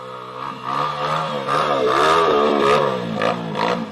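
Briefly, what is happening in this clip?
Dirt bike engine coming up the trail with the throttle rising and falling.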